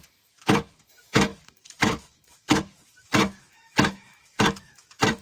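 Wooden foot-operated rice pounder (khok mong) working at a steady pace: its pestle beam thuds down nine times, about every two-thirds of a second, pounding rice in the mortar.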